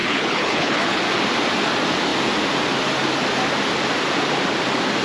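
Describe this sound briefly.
Steady, even rush of surf breaking along a sandy beach, with no separate waves standing out.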